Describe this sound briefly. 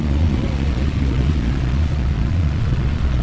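Steady low rumble of motorcycle and car engines in slow traffic, heard from inside a vehicle.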